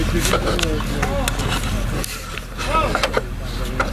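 Scattered light clicks and knocks from handling, with faint mumbled speech fragments, over a steady low hum.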